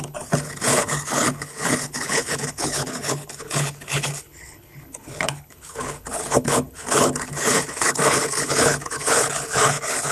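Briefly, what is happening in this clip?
A spatula scraping built-up frost and ice off the inside of a freezer in quick repeated strokes, with a few short pauses.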